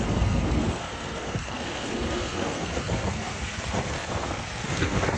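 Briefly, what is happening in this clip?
Heavy rain beating on an umbrella overhead and on wet pavement: a steady, dense hiss with a deep rumble underneath.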